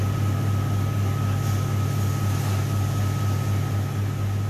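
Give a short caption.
Wood pellet production line machinery running: a steady, loud low hum of electric motors with a thin steady whine above it.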